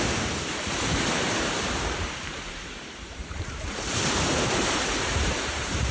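Surf washing on the beach, with wind buffeting the microphone in low rumbling gusts. The sound swells at the start and again from about four seconds in.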